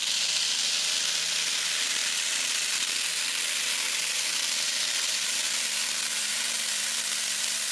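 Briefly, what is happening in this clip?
The big supercharged engine of a free-class pulling tractor running at full load as it drags the weight sled down the track: a steady, continuous engine noise without a break.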